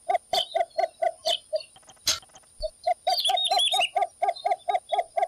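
Cinnamon bittern calling: a fast series of short low notes, about five a second, that breaks off about one and a half seconds in and picks up again about a second later.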